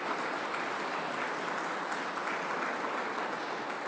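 Audience applauding: many hands clapping at once, steady and loud.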